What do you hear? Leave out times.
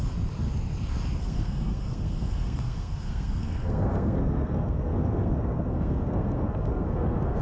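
Heavy wind buffeting the microphone of a bicycle descending fast on a wet paved road, mixed with the hiss of Kenda K-Rad tyres on the wet asphalt.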